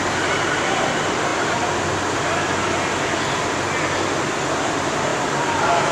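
Steady air-handling noise filling a large indoor practice hall, with a faint low hum under it and distant indistinct voices of players and coaches.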